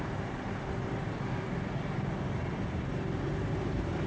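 Street traffic noise, a steady rumble of vehicle engines and tyres, slowly growing louder.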